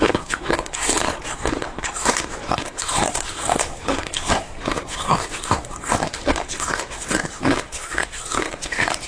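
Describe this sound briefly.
Close-miked biting and chewing of crunchy coloured ice.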